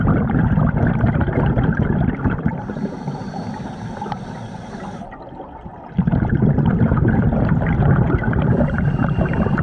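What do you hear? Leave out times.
Scuba diver breathing through a regulator underwater.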